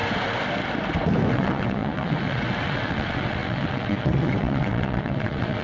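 Loud, continuous crackling and rumbling of a fireworks barrage, many shells and low-level crackle effects going off together so that the pops blur into one rain-like roar.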